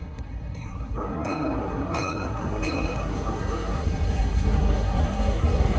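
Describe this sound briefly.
Union Pacific diesel locomotive's multi-chime air horn sounding long blasts for a grade crossing as the train approaches.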